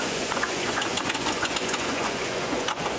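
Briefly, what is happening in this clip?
Deep-fryer oil sizzling and crackling densely as a basket of raw Bintje potato fries is pre-cooked in it at 135–140 °C.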